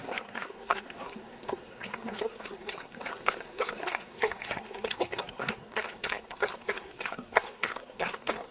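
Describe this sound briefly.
A pointer dog lapping water with its tongue while lying in a water tank.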